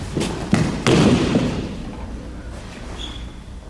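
Aikido partner taken down onto the tatami mat: two heavy thuds of body and knees on the mat, the second one about a second in the loudest, followed briefly by the rustle of cotton uniforms as he is pinned face down.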